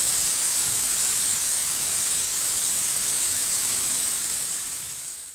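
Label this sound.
spray gun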